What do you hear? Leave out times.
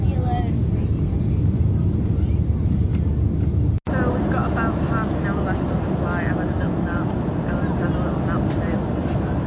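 Steady engine and airflow noise inside the cabin of a Ryanair Boeing 737 in flight, loud and low.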